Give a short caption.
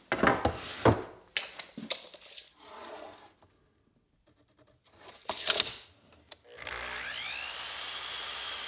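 A few knocks and clunks as the board is handled.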